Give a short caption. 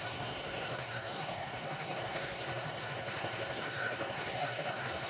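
Sawmill bandsaw running steadily: a continuous mechanical drone.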